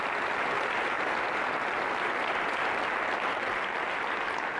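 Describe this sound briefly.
Audience applauding, starting all at once, holding steady.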